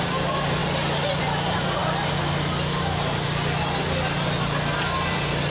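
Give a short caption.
Street crowd: many indistinct voices chattering over a steady low hum.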